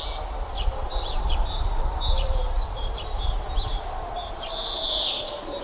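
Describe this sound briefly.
Outdoor nature ambience of birds chirping over and over in short calls.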